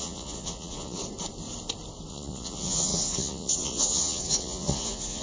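Satin gift ribbon rustling and rubbing under the fingers as a bow is pulled tight and its loops are shaped. The rustling grows louder about three seconds in, with a couple of short ticks.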